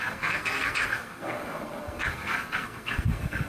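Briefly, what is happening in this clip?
Crows cawing, faint, in quick runs of several harsh caws with short gaps between.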